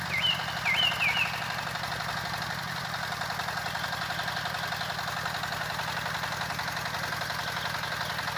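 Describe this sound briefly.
Birds chirping.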